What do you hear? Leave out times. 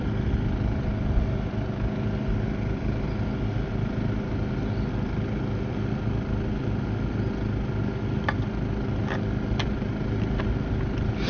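A motor running with a steady hum throughout. A few faint light clicks come from the small parts of a shower valve cartridge being handled.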